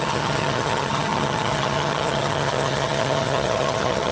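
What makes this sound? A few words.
fire truck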